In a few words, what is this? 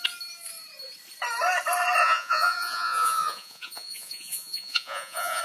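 rooster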